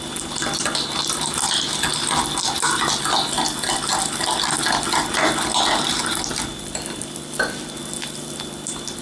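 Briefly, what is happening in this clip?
A wire whisk beating cocoa powder into wet chocolate cake batter in a glass bowl, faint wet clicks and squelches of the whisk wires against the glass.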